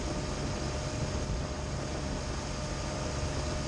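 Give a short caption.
Tohatsu MFS50 four-stroke outboard motor running steadily with the boat underway, over the rush of water churning past the hull in a choppy sea.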